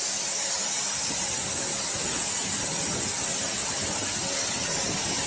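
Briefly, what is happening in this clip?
Cookware inner-polishing machine running: a sisal polishing wheel on an electric motor shaft spinning against the inside of an aluminium pot as the pot turns in its chuck. It makes a loud, steady hiss over the motor's run, with a faint hum that fades in and out.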